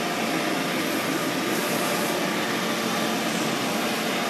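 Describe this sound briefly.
Milltronics VK3 CNC vertical milling machine running a program: a steady machine hum with a few held tones over a hiss.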